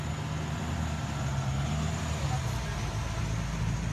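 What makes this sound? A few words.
car engine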